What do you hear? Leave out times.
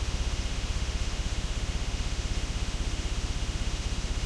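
Electrical mains hum and buzz on an old videotape's audio track, with no programme sound.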